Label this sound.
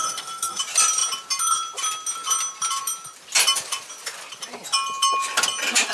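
sheep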